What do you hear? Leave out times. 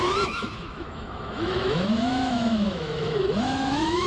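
FPV freestyle quadcopter's brushless motors and propellers whining, the pitch rising and falling in several swells as the throttle is punched and eased through dives and turns, over a steady rush of air.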